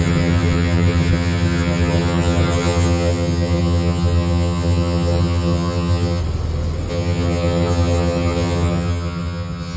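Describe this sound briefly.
Car engine idling steadily, a low, even hum heard from underneath the car.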